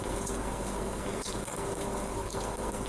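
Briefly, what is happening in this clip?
Chicken adobo simmering quietly in a stainless steel pot, with a few faint drips and small ticks as lemon juice is squeezed into it by hand, over a faint steady hum.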